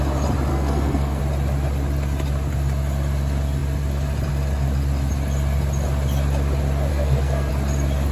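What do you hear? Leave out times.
Miniature park train locomotive running steadily along its track, a constant low drone from its drive.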